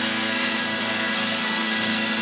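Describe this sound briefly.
Milling machine spindle running while an end mill takes a final finishing cut on a small metal part, over the hiss of a mist coolant spray.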